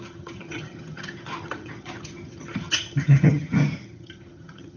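Close-up chewing and mouth sounds of people eating, with scattered small clicks and a few louder short mouth sounds about three seconds in. A steady faint hum runs underneath.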